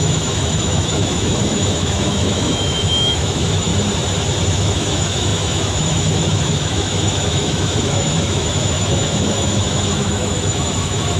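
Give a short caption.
Steady engine rumble and rushing noise of a passenger river launch under way, with no let-up.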